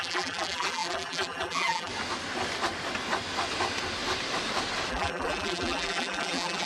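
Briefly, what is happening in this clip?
A 15-inch gauge live-steam locomotive running, heard from just behind the engineer: a steady hiss of steam.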